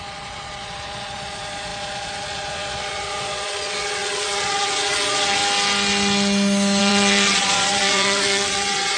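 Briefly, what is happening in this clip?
Radio-controlled model paramotor's motor and propeller buzzing steadily in flight.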